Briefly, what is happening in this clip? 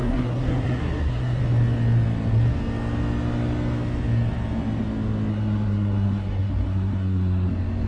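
Triumph Tiger 850 Sport's 888 cc inline three-cylinder engine running under load on the move, its revs falling and rising several times as the rider rolls off and accelerates.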